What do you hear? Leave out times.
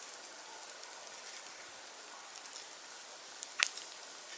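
Hook knife (a Mora spoon knife) cutting into soft spruce to hollow out a spoon bowl.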